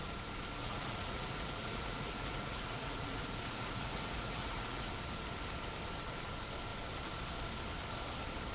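Steady background hum and hiss with a thin high-pitched whine, unchanging throughout, with no distinct events.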